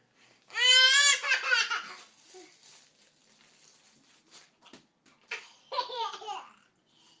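A baby laughing: a long, high, quavering giggle about half a second in, then after a quiet stretch two shorter high bursts of voice near the end.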